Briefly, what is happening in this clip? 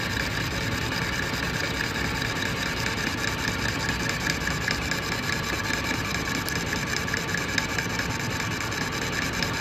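Metal lathe running while a cutting tool turns the face of a spinning metal plate.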